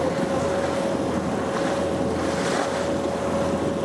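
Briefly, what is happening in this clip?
Motorboat running on open sea: a steady engine hum with a constant tone above it, over water noise and wind buffeting the microphone.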